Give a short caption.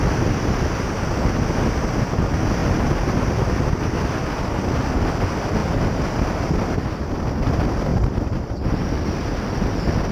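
Steady wind rush buffeting a camera mounted on the front lid of a car moving at highway speed, mixed with tyre and road noise. No engine note stands out above the wind.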